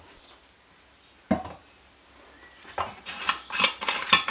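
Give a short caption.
Rusty steel tiller parts handled and set down on a wooden workbench: irregular clinks, knocks and rattles of metal on metal and on wood.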